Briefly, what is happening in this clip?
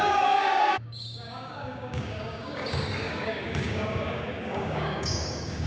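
Live basketball game sound in a large gym: players' voices calling out and a basketball bouncing, echoing in the hall.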